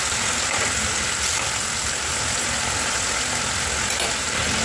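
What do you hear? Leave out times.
Drumstick (moringa) pieces sizzling in oil in a stainless steel kadai, with sharp clicks and scrapes of a steel spoon against the pan as they are stirred.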